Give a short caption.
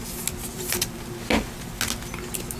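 Trading cards being handled and flipped through by hand.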